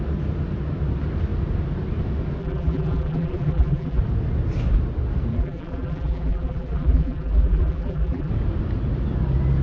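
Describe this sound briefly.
Steady low rumble of open-air ambience high above the city: wind on the microphone over distant boat and city noise, with a few faint clicks and snatches of voices.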